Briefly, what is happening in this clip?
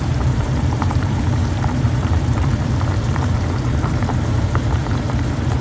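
Moringa leaves boiling in water in a stainless saucepan.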